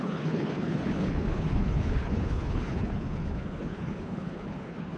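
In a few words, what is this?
ocean waves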